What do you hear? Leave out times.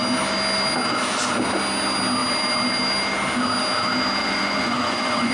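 CNC router's 48 V, 400 W DC spindle running near 5,000 RPM with a 1/8-inch bit spiral-drilling a screw hole in aspen, together with the machine's axis motors.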